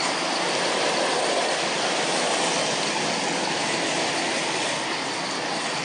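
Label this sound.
forest ambience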